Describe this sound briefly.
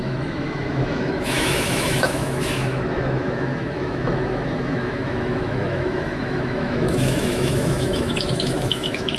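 Hot fried garlic in oil poured into a large pot of hot soup, hissing ("fu") in two bursts.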